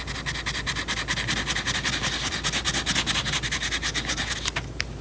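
Green wax crayon scribbling on paper: quick back-and-forth colouring strokes, several a second, stopping near the end.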